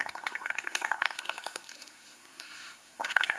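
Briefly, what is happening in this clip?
Blowing through a drinking straw into a bowl of tempera paint mixed with soapy bubble solution: a rapid bubbling gurgle in two long blows.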